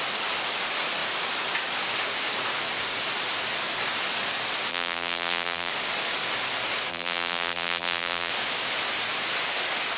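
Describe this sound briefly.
Heavy thunderstorm downpour with a steady, even hiss of falling water.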